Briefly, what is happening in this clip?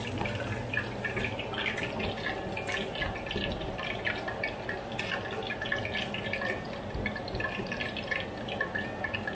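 Hot oil crackling and sizzling as chicken wings flash-fry, with scattered irregular pops over a steady low hum.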